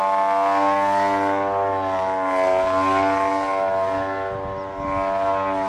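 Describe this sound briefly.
Desert Aircraft DA-60 two-stroke gasoline engine and propeller of a large radio-controlled Yak 55M aerobatic model, running loud at high throttle while the plane hovers nose-up in a torque roll.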